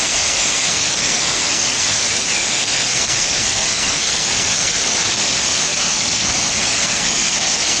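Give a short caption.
Heavy rain pouring off a roof edge in a sheet and splashing onto the ground below, a steady hiss.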